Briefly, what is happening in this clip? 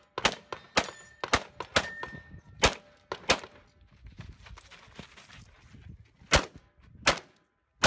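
Rapid pistol fire in quick pairs and short strings, with brief pauses while the shooter moves between positions. A few sharp metallic rings sound among the shots.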